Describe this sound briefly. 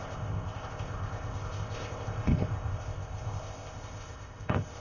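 A handful of short, sharp knocks and clacks from the maul's steel head and wooden handle being handled and set against a steel workbench top.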